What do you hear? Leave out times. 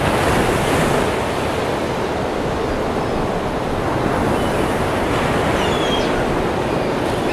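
Ocean surf.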